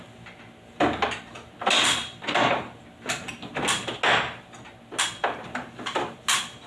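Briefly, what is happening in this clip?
Irregular sharp plastic clacks and knocks, about twenty in all, from hands working on the plastic casing and parts of a ceiling-mounted split air-conditioner indoor unit.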